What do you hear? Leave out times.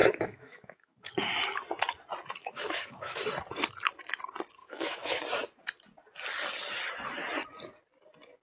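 Close-up chewing of a mouthful of rice mixed with pig blood and fat, eaten by hand.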